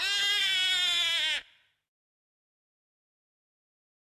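A baby crying: one wailing cry about a second and a half long that cuts off suddenly.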